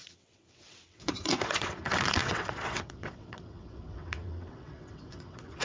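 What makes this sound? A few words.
plastic packaging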